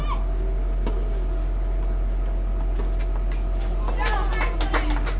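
Two sharp tennis-ball strikes by racket, about a second apart, over a steady low hum. In the last couple of seconds come voices and a quick run of sharp clicks.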